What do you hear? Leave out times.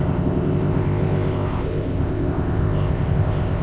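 Dodge Challenger Scat Pack 392's 6.4-litre HEMI V8, its resonators cut out, heard from inside the cabin as it pulls hard through the gears of its six-speed manual.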